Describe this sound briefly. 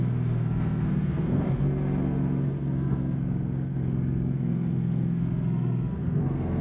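Car engine with Texas Speed long-tube headers, heard from inside the cabin while driving: a steady exhaust drone.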